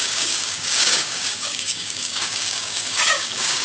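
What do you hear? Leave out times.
Garlic cloves being sliced with a small knife over a stone mortar: a few soft cuts over a steady background hiss.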